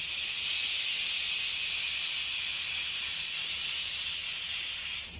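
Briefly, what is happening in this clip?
Stovetop pressure cooker whistling: steam hissing out steadily past the weight valve, the sign that full pressure has built up inside.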